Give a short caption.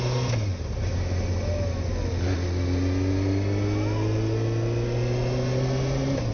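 Sport motorcycle engine pulling away from a standstill and accelerating through the gears, heard through a helmet-mounted microphone.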